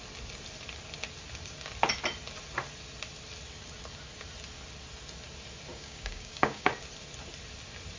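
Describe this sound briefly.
Ground beef and onion frying in a pot with a faint, steady sizzle.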